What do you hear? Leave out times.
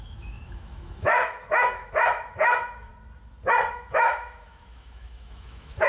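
German Shepherd barking up at a gray langur monkey, twelve sharp barks in quick groups of four, two, three and three.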